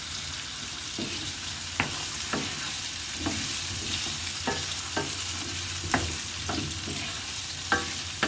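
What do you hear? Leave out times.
Diced potatoes and onion frying in oil in a non-stick pan, sizzling steadily, while a wooden spatula stirs them with scattered scrapes and knocks against the pan.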